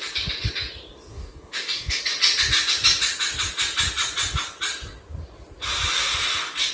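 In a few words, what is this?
cockatiel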